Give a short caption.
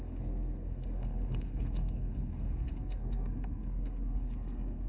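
Steady low rumble of a car driving, engine and tyres on the road heard from inside the cabin, with scattered small knocks.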